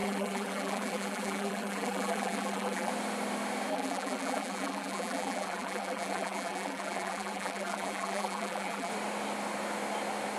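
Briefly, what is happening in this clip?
Steady whirring hum of a stationary Siemens C651 metro train's air-conditioning and auxiliary equipment heard from the platform.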